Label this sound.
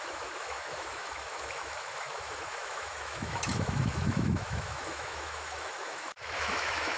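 stream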